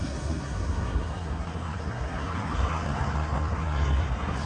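Steady low outdoor rumble with no speech, a few faint high chirps near the end.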